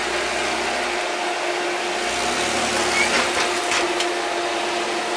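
Engine of a lifted 4x4 SUV running at low revs while crawling over boulders, its low note shifting as the throttle changes, with a few sharp knocks and scrapes about three to four seconds in.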